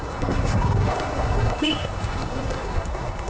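A vehicle running: a steady low noise of engine and road.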